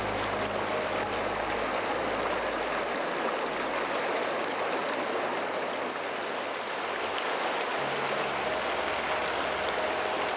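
Shallow mountain stream rushing and burbling over rocks, a steady, even sound of running water.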